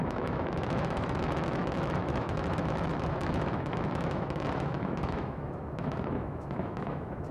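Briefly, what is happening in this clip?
Dense barrage of fireworks and explosive blasts: rapid sharp pops and crackles over a continuous rumble.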